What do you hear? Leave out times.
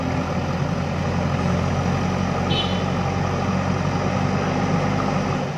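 JCB backhoe loader's diesel engine running steadily as the machine works its loader and backhoe hydraulics.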